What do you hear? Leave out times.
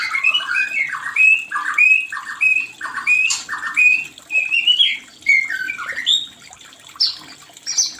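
White-rumped shama in breeding condition calling and singing in fast runs of short, repeated notes, with a couple of short pauses: the mating sound of the species.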